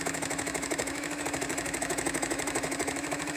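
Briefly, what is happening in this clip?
Cool Maker Sew N Style battery-powered toy sewing machine running as it sews felt, a steady motorized hum.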